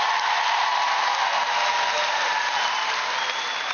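Studio audience applauding, steady and loud.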